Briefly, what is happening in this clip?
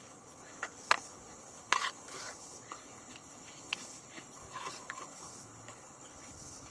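Insects chirring in a steady high drone.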